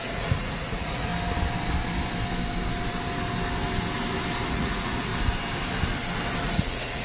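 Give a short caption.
Vacuum cleaner running steadily, sucking the air out of a mattress storage bag through its suction valve to compress a spring mattress.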